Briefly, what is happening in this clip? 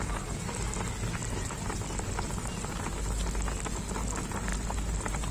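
Braising sauce of scad fish simmering on low heat in a pan.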